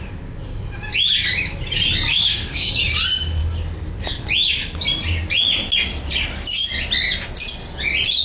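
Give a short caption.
Caged aviary birds chirping.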